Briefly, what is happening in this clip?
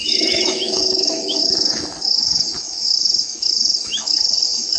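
Night chorus of insects and frogs.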